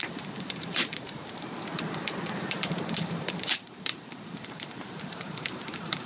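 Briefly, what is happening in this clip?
Wood fire in a mesh-screened fire pit crackling, with sharp pops at irregular intervals, a few much louder than the rest.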